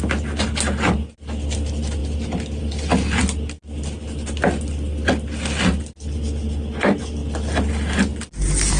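Knife slicing through a blueberry pie's crumbly streusel topping and shortcrust base: faint, scattered crunches and crackles, with one sharp click about six and a half seconds in.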